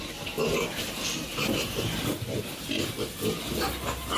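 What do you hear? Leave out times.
Pigs grunting in a pen in short, irregular sounds.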